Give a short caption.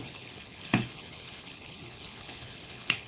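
Burger patties and buns sizzling steadily on an electric grill plate, with a handful of sharp clicks scattered through.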